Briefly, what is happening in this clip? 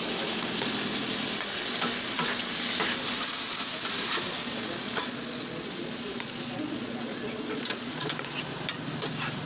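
Burger patties and eggs frying in oil on a flat-top griddle: a steady sizzle that swells loudly several times, with a metal spatula scraping and clicking against the griddle plate.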